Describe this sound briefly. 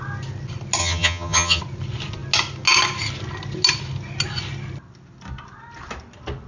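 Kitchen dishes and utensils clinking and knocking.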